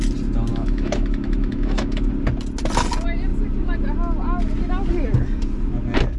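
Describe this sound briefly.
Steady low hum of a parked car's engine idling, heard inside the cabin.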